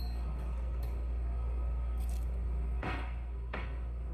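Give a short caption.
Wire whisk stirring thick pancake batter in a bowl, with irregular clicks and scrapes of the wires against the bowl over a steady low hum.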